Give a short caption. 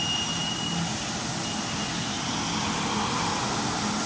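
Vertical insulating-glass washing machine running: a steady rushing noise over a low hum.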